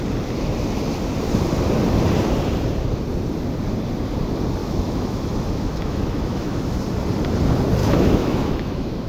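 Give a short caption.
Sea surf breaking and washing up a sandy beach, with wind buffeting the microphone.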